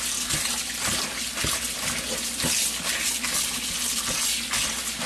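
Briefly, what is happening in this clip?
Kitchen tap running into a sink, with splashing and frequent small knocks and clicks as things are washed under the water.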